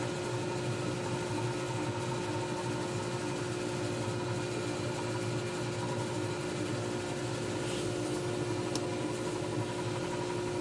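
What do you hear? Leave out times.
Wood lathe running steadily at speed, turning a resin pen blank; its motor gives an unchanging hum at a constant pitch.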